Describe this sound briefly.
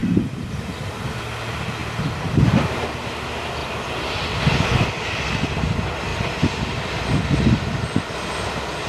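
Diesel railcar pulling slowly into the station, its engine running steadily at low speed. Gusts of wind buffet the microphone several times.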